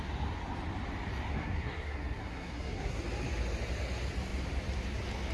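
Street traffic: cars driving past, with a steady low rumble of wind on the microphone.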